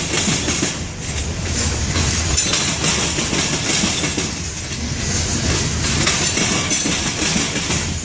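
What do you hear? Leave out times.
Covered hopper cars of a freight train rolling past, steel wheels clacking over the rail joints with a continuous rumble that swells and dips as each car goes by.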